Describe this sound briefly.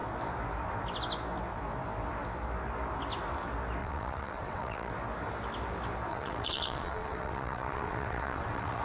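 Small songbirds at a winter feeder giving many short, high chirps and calls, one after another, over a steady low background rumble.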